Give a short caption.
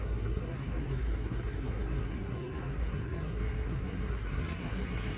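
A ferry's engines droning steadily, with wind buffeting the phone's microphone on the open deck.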